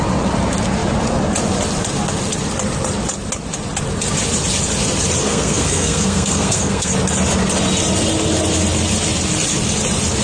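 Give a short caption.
A flat metal spatula scraping and chopping egg bhurji around an iron kadai in repeated short strokes, over a steady low rumble.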